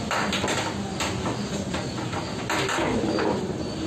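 Whiteboard duster wiping a whiteboard clean in several short, irregular rubbing strokes.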